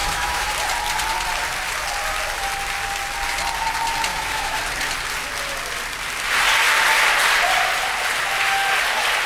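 Crowd applauding and cheering, with scattered whoops over a steady clatter of clapping. It swells louder about six seconds in.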